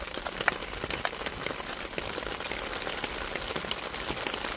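Steady rain falling, with scattered drops ticking sharply close by.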